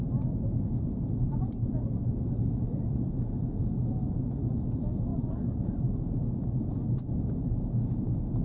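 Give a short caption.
Steady low rumble of a jet airliner's engines and airflow heard from inside the passenger cabin, while the plane is on its descent.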